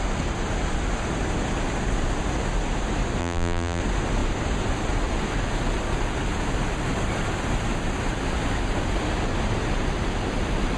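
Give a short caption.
Rushing mountain river with white water over rocks.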